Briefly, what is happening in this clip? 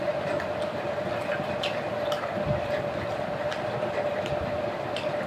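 Close eating sounds: scattered small clicks and smacks of chewing and of fingers and a stick skewer working food on a plate, over a steady hum with a hiss.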